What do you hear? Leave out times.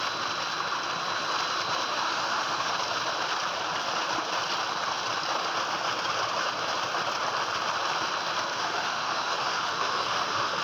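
Tubewell pipe discharging a heavy stream of water into a concrete tank: a steady gushing splash, with a thin steady high whine under it.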